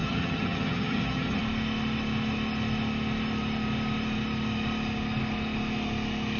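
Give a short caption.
Quad bike (ATV) engine running steadily under way, heard from the machine itself with low wind rumble.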